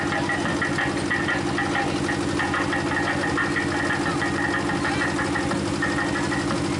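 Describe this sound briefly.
An engine running steadily at idle, a constant even drone with no change in speed.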